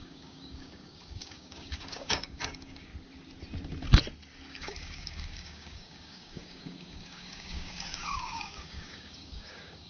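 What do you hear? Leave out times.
Fishing rod and spinning reel handled in a small boat: scattered clicks and a few sharp knocks.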